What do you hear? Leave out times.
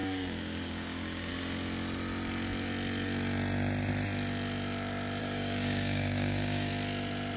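Brush cutter engine fitted with a 12-inch circular blade, running steadily at high speed, its level swelling and dipping slightly.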